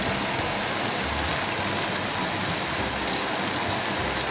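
Goose breasts sizzling in hot oil in a frying pan: a steady sizzle with fine crackles.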